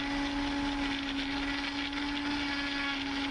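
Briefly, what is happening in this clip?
Electric mixer-grinder blending a pineapple shake of ice, cashews and cream.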